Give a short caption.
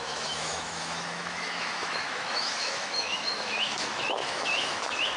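Several woodland songbirds singing.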